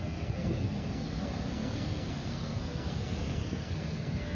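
Street traffic: motorcycle and pickup-truck engines running and passing close by, a steady low rumble.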